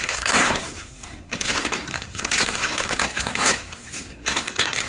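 Plastic bag of shredded cheese crinkling in irregular rustles as it is pulled open and handled.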